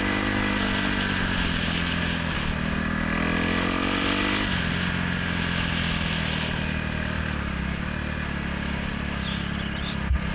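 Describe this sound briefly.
Trail bike engine running at a steady pitch.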